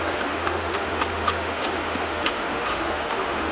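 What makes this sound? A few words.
river, campfire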